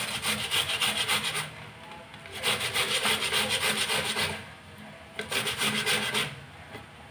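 A tomato half rubbed back and forth on the blades of a stainless steel box grater: three spells of quick rasping strokes with short pauses between them.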